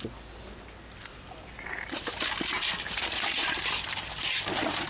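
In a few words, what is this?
fish splashing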